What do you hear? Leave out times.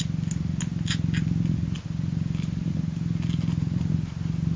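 Scottish Fold mother cat purring steadily while nursing her newborn kittens, a quiet contented nursing purr.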